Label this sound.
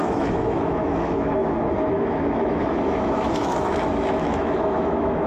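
race car engines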